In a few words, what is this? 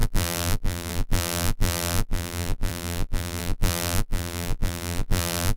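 static noise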